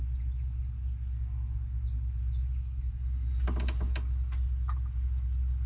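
Massey Ferguson 275's four-cylinder diesel engine idling steadily, heard from inside the cab, with a few light clicks and knocks about four to five seconds in.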